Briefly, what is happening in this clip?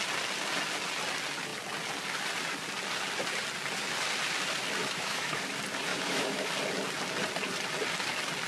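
Steady rain falling on the deck of a small sailboat and on the water around it.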